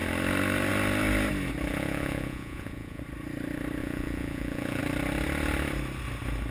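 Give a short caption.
Yamaha Raptor 700 quad's single-cylinder engine running on a dirt track.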